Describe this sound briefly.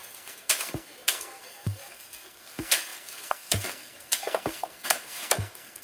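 Meat cleaver chopping through pork ribs on a round wooden chopping block.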